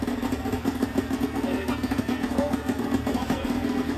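Outboard motor running steadily, a couple of seconds after starting, with a fast, even pulse. This is the test run of its rebuilt gearcase, done to check that it now shifts into neutral, forward and reverse.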